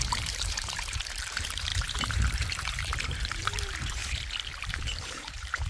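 Water running and trickling steadily, with many small splashes over a low rumble.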